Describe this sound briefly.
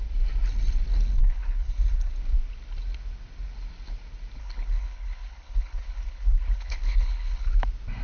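Wind buffeting the microphone: an uneven low rumble throughout, with a few faint clicks.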